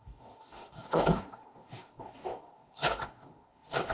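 Kitchen knife cutting ripe mango on a wooden cutting board: a few separate knocks of the blade against the board, the loudest a little over a second in.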